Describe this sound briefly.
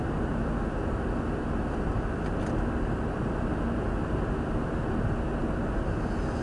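Steady road and engine noise of a Mercedes-Benz car cruising through a road tunnel, heard from inside the cabin as an even rumble with no changes.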